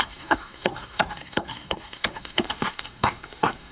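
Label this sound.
mortar and pestle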